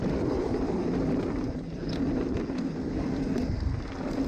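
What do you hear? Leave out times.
Mountain bike riding a dirt singletrack: tyres rolling over dirt and dry leaves with wind noise on the microphone, and scattered knocks and rattles as the bike hits bumps.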